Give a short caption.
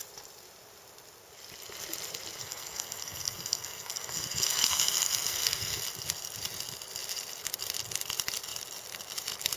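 Small wood-burning camp stove crackling under a metal cooking pot, with scattered sharp clicks and the odd clink or scrape of the pot.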